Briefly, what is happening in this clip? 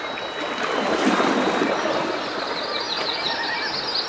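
Birds singing outdoors.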